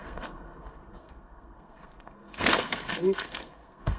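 A giant slingshot of stretched exercise bands let go about two and a half seconds in: a short, sudden rush of noise as the bands spring forward on a botched, whiffed shot. Before it, only a few faint rustles as the bands are held drawn.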